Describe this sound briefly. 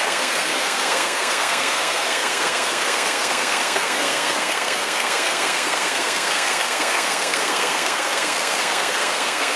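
Small creek running calmly, a steady, even rush of water that holds unchanged throughout.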